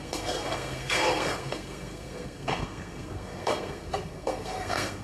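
Metal ladle stirring and scraping around a metal kadai of Manchurian gravy, with irregular clinks against the pan; the loudest comes a little over half a second in. The gravy is being thickened with cornflour slurry.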